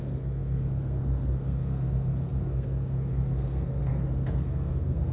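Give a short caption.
A steady low engine hum.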